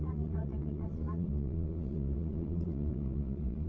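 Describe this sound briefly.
Steady low rumble inside a jet airliner's cabin as it taxis with its engines at idle after landing, with faint voices coming and going over it.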